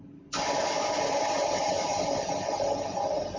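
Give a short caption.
Compressed air rushing out of a train's brake pipe as the driver's brake valve is thrown into emergency braking for a brake test.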